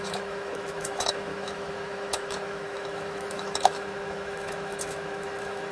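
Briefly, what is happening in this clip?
Scattered light clicks and knocks of plastic parts being handled: a switch and its wiring fitted into the plastic handle housing of a Makita 1902 planer. A steady faint hum runs underneath.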